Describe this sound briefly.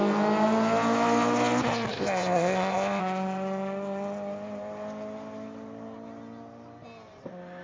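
Car engine revving hard and climbing in pitch during a drag run.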